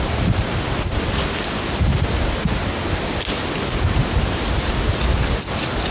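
Irregular dull thuds of a metal digging bar striking damp soil, with one sharp click midway. A thin steady high insect whine runs underneath, and two short high chirps come about half a second in and near the end.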